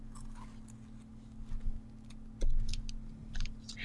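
Light handling noise and scattered small clicks as a sublimation-printed jigsaw puzzle board is picked up and turned over on a desk, with one loud thump about two and a half seconds in, over a faint steady hum.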